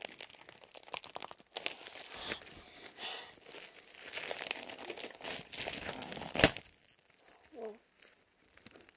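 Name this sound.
packaging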